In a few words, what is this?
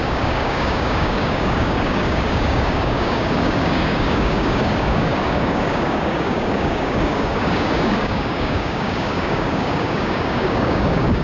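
river rapids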